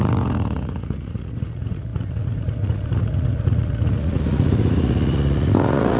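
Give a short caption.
Harley-Davidson Milwaukee-Eight 128-cubic-inch V-twin with a Feuling 521 cam, breathing through a Fullsac head pipe and S&S MK45 slip-on mufflers.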